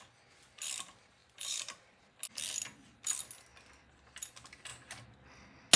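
3/8-inch-drive socket ratchet clicking in repeated short strokes, a little faster than one a second, backing out a freshly broken-loose crankshaft balancer bolt. Near the end come two sharp metallic clanks.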